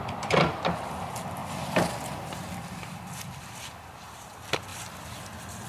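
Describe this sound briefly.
A few brief knocks and clunks.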